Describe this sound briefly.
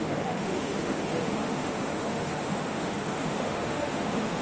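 Hill stream in flood after cyclone rains, water rushing over rocks in a steady, unbroken torrent.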